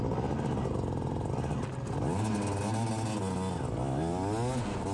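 Kart engine heard from the driver's seat, running low and uneven at first, then revving up in rising sweeps as the kart accelerates from walking pace.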